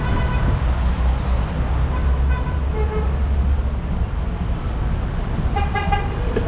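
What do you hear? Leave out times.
Steady low rumble of street traffic and wind on a bike-mounted action camera.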